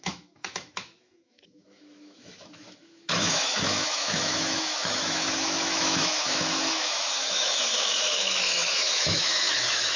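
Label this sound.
electric chainsaw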